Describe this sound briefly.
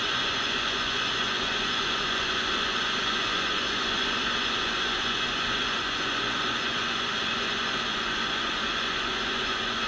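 Ship's engine-room machinery running: a loud, steady din with a few steady whining tones above it.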